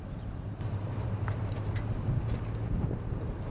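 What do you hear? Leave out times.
Road noise of a jet ski trailer being towed behind a pickup truck on pavement: a steady low rumble from the tyres and trailer with light, scattered rattling.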